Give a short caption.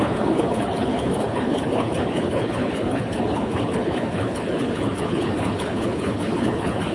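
Loud, steady running of a ship's diesel engine heard up close in the engine room, with a rapid, even clatter over the din.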